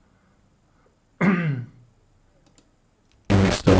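A man gives a short throat-clearing sound, about half a second, its pitch falling. Near the end, loud, noisy playback of the experimental recording starts.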